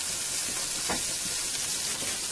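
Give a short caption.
A stick of margarine melting in a hot stainless steel frying pan with the heat turned down, making a steady sizzle.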